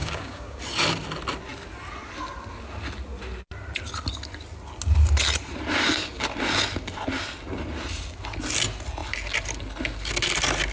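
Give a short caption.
A spoon scraping and scooping built-up frost inside a freezer: a run of uneven, gritty scraping strokes that come in louder spells.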